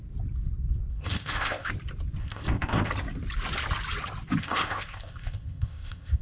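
Water sloshing and splashing at a small outrigger boat in several noisy bursts, the loudest about three seconds in, over a steady low rumble.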